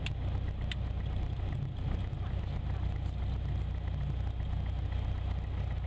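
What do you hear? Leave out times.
Light single-engine aircraft's piston engine and propeller running at idle during the landing rollout, heard from inside the cockpit as a loud, steady low drone.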